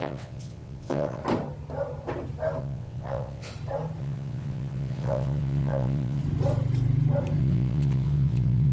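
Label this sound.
dog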